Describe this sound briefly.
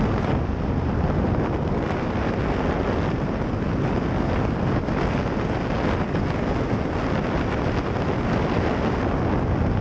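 Honda Grom's 125 cc single-cylinder engine with a Pro Circuit aftermarket exhaust running at a steady cruise, buried under heavy wind rumble on the helmet microphone.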